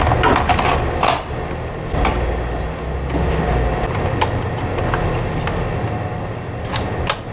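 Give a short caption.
Irregular clicks, taps and scrapes of hand work on a Toshiba Satellite laptop's plastic bottom case: a hand screwdriver turning small case screws and parts being fitted into the underside bays.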